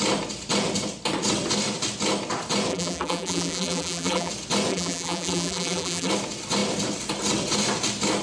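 A paper book handled close to a microphone and amplified through effects pedals: a dense, continuous run of rapid scratches, taps and rustles over a low steady tone.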